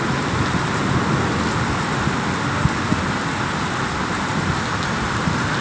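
Heavy rain falling in a steady, even hiss as a storm downpour picks up again. There is a brief bump right at the end.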